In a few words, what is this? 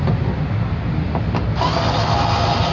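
electric screwdriver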